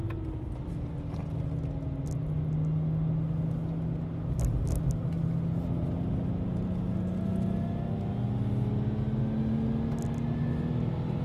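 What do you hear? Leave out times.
Supercharged Lexus IS200's straight-six engine pulling hard, heard from inside the cabin with tyre and road noise beneath.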